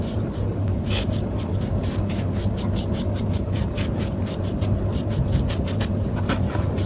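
Hands sliding and pressing over a rolled, tahini-filled dough ring on a wooden tabletop, stretching it outward: a quick run of faint soft scuffs and ticks over a low steady hum.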